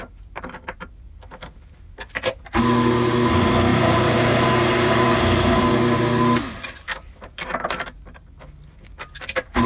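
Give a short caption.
Milling machine spindle running with an end mill cutting the flats of a square bolt head: a steady hum with several held tones.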